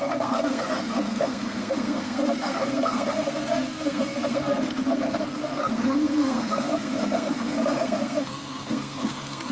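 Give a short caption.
Prusa MK3S 3D printer running a print: its stepper motors whir and whine in shifting tones as the print head and bed move. A few sharp clicks sound now and then.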